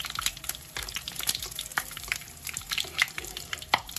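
Hot oil sizzling and crackling around corn dogs shallow-frying in a pan, a dense run of small pops. A sharper click stands out about four seconds in.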